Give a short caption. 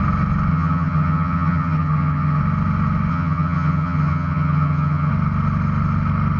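Motorcycle engine running steadily at cruising speed on the open road.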